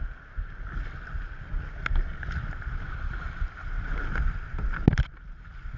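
Whitewater kayak running rapids: river water rushing and slapping against the hull and paddle blades dipping in, with wind buffeting the microphone. A few sharp knocks, and one loud splash near the end.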